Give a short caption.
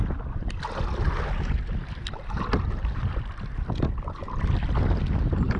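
Gusty wind buffeting the microphone while a fishing kayak is paddled through choppy water with a double-bladed paddle: swishes and splashes from the blades, with a few sharp knocks.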